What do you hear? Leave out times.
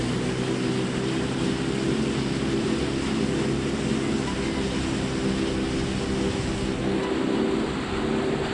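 STORM F18 four-stroke outboard motor running steadily at cruising speed while being run in, with a hiss of wind and water over it.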